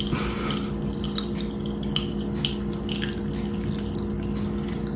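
Popping candy crackling in the mouth: faint, irregular little pops and snaps, over a steady low hum.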